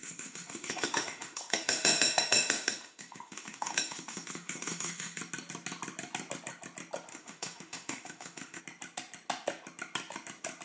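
Fork beating eggs in a glass bowl: rapid, even clicking of the metal tines against the glass, loudest about one and a half seconds in.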